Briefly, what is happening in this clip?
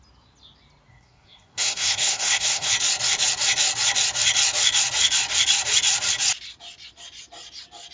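Abrasive sanding of a steel axe head.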